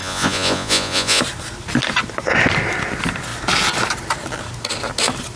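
Irregular light clicks and taps of handling noise, with a short hiss about two and a half seconds in.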